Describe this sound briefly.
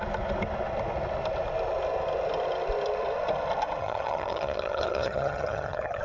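Muffled underwater sound picked up by a GoPro in its waterproof housing: a steady hum over a low rumble, starting after a short silence.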